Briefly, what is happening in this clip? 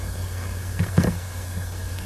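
Typing on a computer keyboard: irregular, quick keystrokes with short pauses between runs, over a low steady hum.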